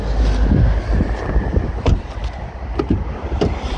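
Knocks and a thump from handling a car's doors and trim while moving from the rear seat to the open front door, the loudest knock about two seconds in, over a low rumble of movement.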